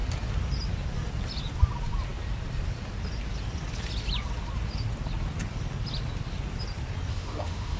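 Scattered short bird chirps over a steady low rumble, with a single sharp click about one and a half seconds in.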